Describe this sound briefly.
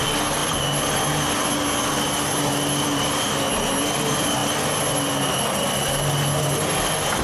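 Dyson DC15 ball upright vacuum cleaner running steadily: a high motor whine over rushing airflow, with a low hum that shifts slightly as it is moved about.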